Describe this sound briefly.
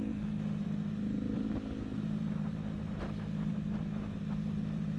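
Honda CRF150R dirt bike's single-cylinder four-stroke engine running under way at steady revs.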